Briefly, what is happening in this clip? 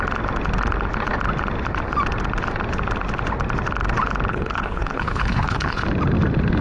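Bicycle ride heard from an action camera carried along: steady rolling and wind noise with continual rattling clicks.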